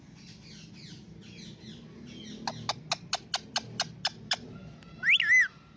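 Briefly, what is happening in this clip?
Indian ringneck parakeet giving three loud squawks that rise and fall in pitch.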